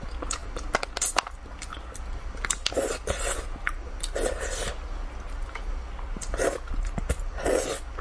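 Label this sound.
eating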